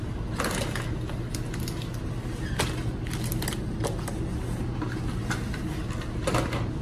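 Gloved hands handling sterile supplies: scattered short crinkles and clicks of drapes, wrappers, tubing and a cord being moved and sorted, over a steady low room hum.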